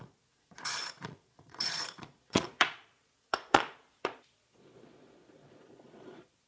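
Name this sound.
ratchet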